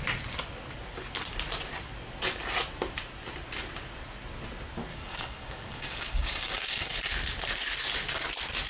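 Light handling with faint clicks and taps, then, from about five and a half seconds in, crinkling and tearing of a foil trading-card pack wrapper being opened, loudest near the end.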